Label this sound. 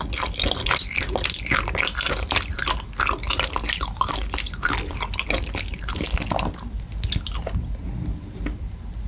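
chewing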